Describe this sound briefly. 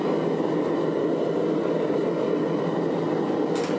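Forge running with a steady rushing noise as the knife blade heats to welding heat.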